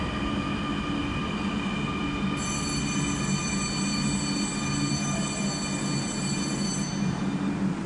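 The IGBT-VVVF traction inverter of a CRRC Qingdao Sifang–built BDK06 Beijing Subway train whines steadily as the train moves along the platform. A set of very high-pitched tones joins about two and a half seconds in and drops out near seven seconds.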